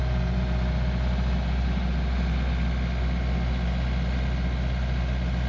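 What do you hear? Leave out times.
The Case 1845C skid steer's Cummins 4BT four-cylinder diesel engine running steadily.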